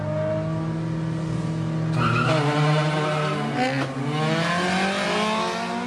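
Car engines revving hard as cars accelerate, their pitch climbing, with tire squeal joining about two seconds in and fading near the end.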